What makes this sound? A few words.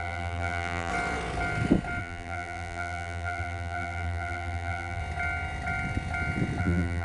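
crossing bell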